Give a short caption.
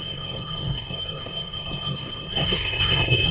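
Mechanical alarm clock with a bell on top ringing its alarm.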